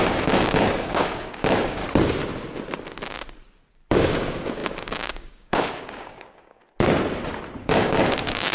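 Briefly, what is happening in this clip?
Aerial firework shells bursting in quick succession, a string of sharp bangs, each trailing off, packed closely together. The sound cuts out abruptly a few times between bursts.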